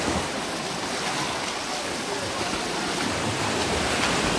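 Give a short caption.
Steady splashing and churning of water from swimmers in a pool, with no pitched sound in it.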